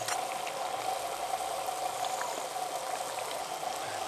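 Besan-battered potato fritters (aloo chop) deep-frying in hot oil in a metal wok: a steady bubbling sizzle with a few faint ticks.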